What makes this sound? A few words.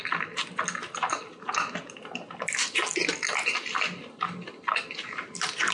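eating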